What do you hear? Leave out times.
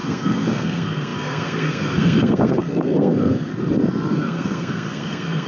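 A small 50cc pit bike engine running and being revved, its pitch rising and falling as the throttle is worked through the wheelies.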